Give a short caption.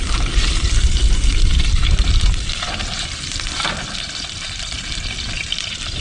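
Hot oil sizzling as food fries in a pan, with a few clicks of stirring.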